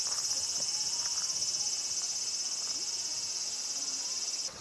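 Cicadas in a summer chorus: a loud, steady, high shrill buzz with a fine rapid pulse that cuts off suddenly near the end.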